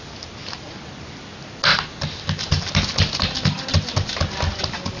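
Oiled hands slapping and patting a ball of leavened dough flat on a wooden board: a sharp slap about two seconds in, then quick, irregular pats as the dough is spread thin.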